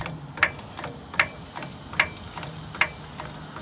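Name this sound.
floor jack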